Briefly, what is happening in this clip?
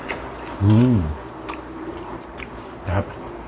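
Close-up eating sounds: chewing and mouth smacks with scattered sharp clicks as seafood is eaten by hand.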